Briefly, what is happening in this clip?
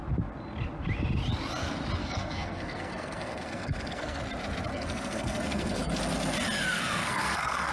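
Arrma Kraton RC truck, run without its body, driving on paving.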